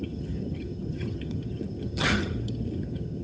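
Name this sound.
clicks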